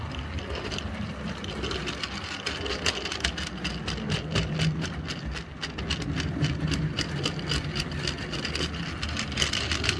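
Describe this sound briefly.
A 16 mm scale model train of metal tipper wagons hauled by a Roundhouse 0-6-0 electric locomotive running along the track, heard from on board a wagon: a steady rumble and rattle with rapid clicking from the wheels.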